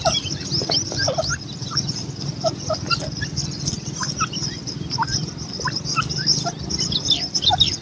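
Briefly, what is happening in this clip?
Grey francolins, an adult with young birds, give soft scattered peeps and clucks while foraging. The calls are short and fall in pitch.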